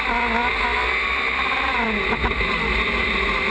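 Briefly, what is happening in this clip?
Small open-wheel race car's engine heard from the cockpit.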